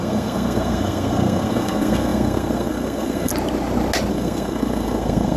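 1982 SMC D4W36 36-inch ceiling fan running at speed: a steady motor hum under the whoosh of its spinning blades. A single sharp click about three and a half seconds in.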